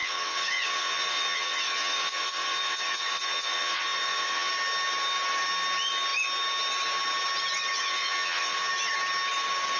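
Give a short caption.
Metalworking power machine running steadily, a constant high whine over a dense hiss.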